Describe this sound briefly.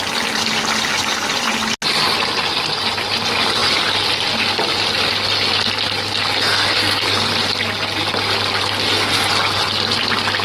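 Bone-in beef sizzling steadily in a pan of spiced masala, cooking down in its own released juices with no water added.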